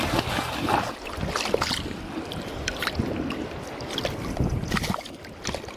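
Mountain stream water rushing, with scattered splashes and knocks and wind buffeting the microphone.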